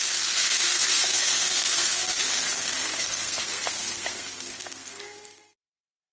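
Wet ground masala paste hitting hot oil in a non-stick kadai: a loud sizzle with scattered crackles and pops that slowly fades, then stops abruptly about five and a half seconds in.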